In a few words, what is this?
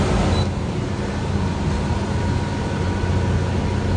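copier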